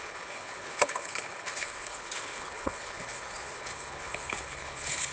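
Small splashes and knocks from a dog wading in shallow river water among stones, with the sharpest knock about a second in. A low steady hum runs through the second half.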